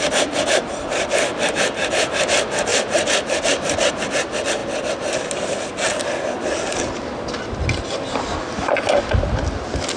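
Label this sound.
hand saw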